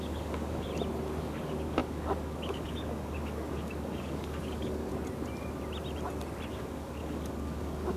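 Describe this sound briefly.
Ducks quacking.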